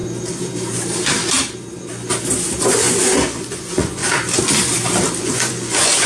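Crumpled brown kraft packing paper rustling and crinkling as hands dig into a cardboard box, with a few sharp clicks and taps about a second in. The crinkling grows denser and louder near the end.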